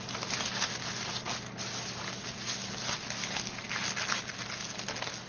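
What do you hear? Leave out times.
Plastic zip-top freezer bag and wax paper crinkling and rustling in irregular bursts as hands fill and smooth the bag flat.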